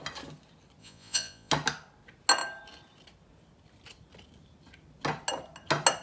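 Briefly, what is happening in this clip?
A metal utensil clicking and scraping against a dish as aloe vera leaf is cut and its gel scooped out: scattered sharp taps, some with a brief ring, with quiet gaps between them.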